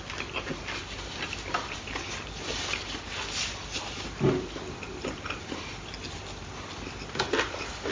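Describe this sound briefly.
Close-up chewing of a mouthful of roast pork spare rib and black bean noodles.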